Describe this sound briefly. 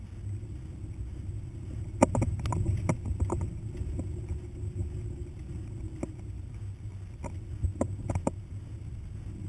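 Hummer driving slowly over a rough dirt track: a steady low rumble of engine and tyres, broken by clusters of sharp knocks and rattles as it jolts over bumps.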